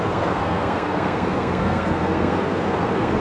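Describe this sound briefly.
Street traffic: cars passing, with a low engine hum.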